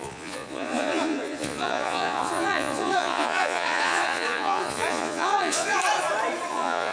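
Chatter of many overlapping voices from spectators talking and calling out in a large indoor sports arena.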